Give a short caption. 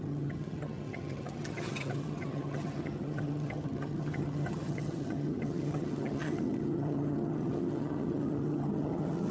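Car cabin noise while driving.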